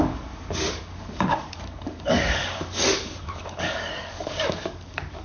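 A man breathing hard with effort in short puffs, with small scrapes and clicks as a vinyl floor tile is pushed and worked into its gap over wet adhesive.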